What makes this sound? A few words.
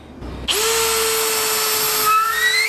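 cordless drill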